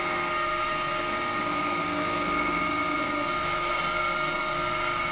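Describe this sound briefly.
Helicopter running steadily: a constant engine whine made of several fixed tones, with no change in speed.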